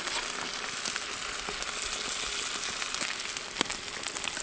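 Duck breasts frying in rendered bear fat in a frying pan over a campfire: a steady sizzling hiss with scattered small pops and crackles, and one sharper click near the end.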